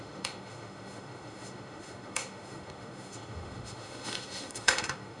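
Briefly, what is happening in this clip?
Kitchenware being handled on a tabletop.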